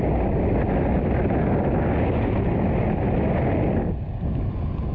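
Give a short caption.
Steady wind rushing over a helmet-mounted GoPro's microphone as a skydiver descends under an open parachute.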